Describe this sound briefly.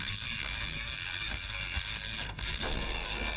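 Conventional fishing reel being cranked, its gears ticking in a rapid, even train as line is wound in.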